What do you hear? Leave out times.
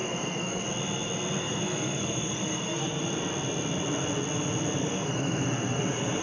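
Airplane flying over.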